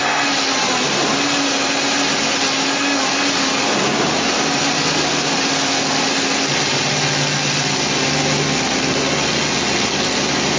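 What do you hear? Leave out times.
Benchtop drill press running steadily, spinning a bristle-backed flap sanding wheel while a wooden block is held against it: a constant motor whir under the rushing of the flaps brushing the wood.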